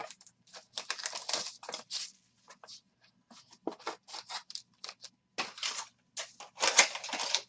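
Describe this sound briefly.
Plastic shrink-wrap and foil packaging crinkling and tearing in irregular bursts as sealed trading-card boxes are handled and unwrapped, with scattered sharp clicks and taps of the boxes being moved.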